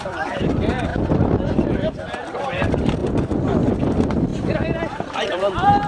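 Indistinct voices of riders talking, with wind on the microphone. Near the end comes one long, steady, high-pitched call.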